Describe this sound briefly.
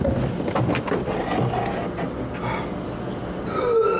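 A man spluttering.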